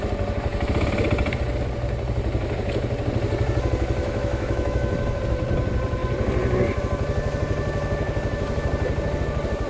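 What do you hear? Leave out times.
BMW 650 single-cylinder dual-sport motorcycle engine running at low speed over a rough, rocky track, its note shifting a couple of times as the rider works the throttle.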